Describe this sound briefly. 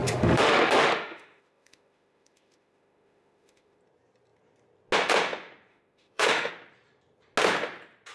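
Gunshots echoing in an indoor shooting range during a practical-shooting stage run.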